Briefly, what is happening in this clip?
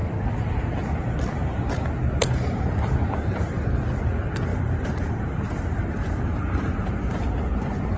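Steady outdoor rumble of distant road traffic, with a few faint scattered ticks.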